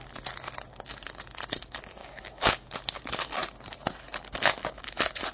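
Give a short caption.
Foil wrapper of a Panini Elite Draft Picks football card pack being torn open and crinkled by hand: a dense, irregular run of sharp crackles.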